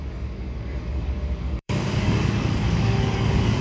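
Distant diesel engine of a demolition excavator running steadily, a low rumble under outdoor noise. It cuts out completely for a moment about two seconds in and comes back louder.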